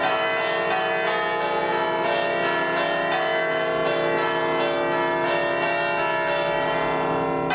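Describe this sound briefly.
Concert of eight tuned church bells in C, cast by Pasquale Mazzola in 1879, struck in quick succession to play a tune.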